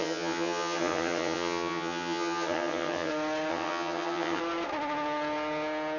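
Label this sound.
race car engine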